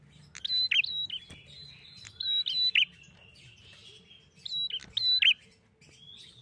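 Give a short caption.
Caged ashy tailorbird (prenjak) singing loudly.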